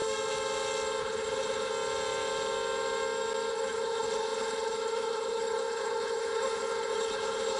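Quad250 mini quadcopter's electric motors and propellers whining in flight: a steady, high buzzing hum of several close tones, its pitch holding nearly constant under even throttle.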